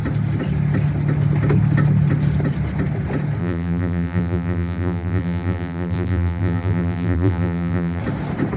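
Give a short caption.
Light rain pattering.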